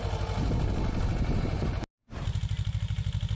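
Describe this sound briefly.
Mahindra Jivo 245 DI compact 4WD tractor's two-cylinder diesel engine running steadily under load while it pulls a reversible plough through the soil, with a rapid, even firing beat.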